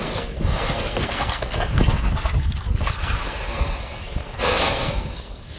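Wind rumbling on the microphone as a kayak is paddled, with a short rushing splash of the paddle blade in the water about four and a half seconds in.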